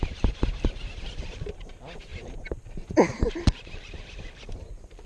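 Irregular clicks and knocks from a fishing rod and baitcasting reel being handled close to the microphone. About three seconds in comes one short, wavering squawk-like call.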